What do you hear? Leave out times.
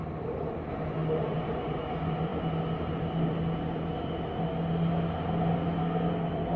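Athens Metro Line 1 electric train running along the track, heard from inside the carriage.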